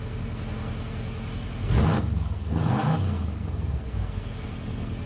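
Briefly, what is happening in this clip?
Turbocharged Subaru WRX flat-four engine in a VW bus running at a steady idle.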